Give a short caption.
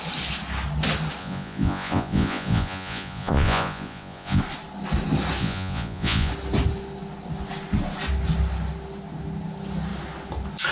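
Scattered light knocks and clicks of painting tools and containers being picked up and set down on a work table.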